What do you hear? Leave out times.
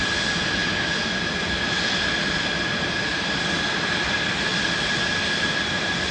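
Mitsubishi F-2 fighters' F110 turbofan engines idling on the ground after start-up: a steady high whine over a broad rushing roar, holding level throughout.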